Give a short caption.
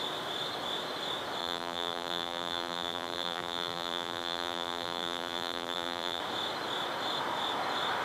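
Crickets chirping in a continuous, rapidly pulsing high trill, over a steady hiss.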